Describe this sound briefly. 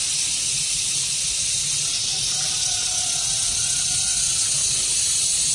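Steady high hiss of an insect chorus, such as cicadas.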